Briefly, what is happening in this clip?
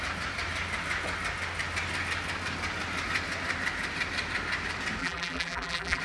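Passenger train pulling away behind an ALCO diesel locomotive working under power: a steady low engine drone over rail and wheel noise, with a fast, even beat that grows clearer and a little louder as the train gathers speed.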